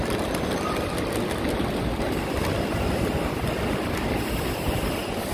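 Steady low rumble of traffic and idling bus engines under the roof of a covered bus terminal.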